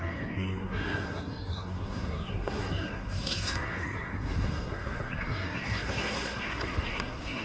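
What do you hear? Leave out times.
Birds calling at the riverside, with many short calls repeated throughout.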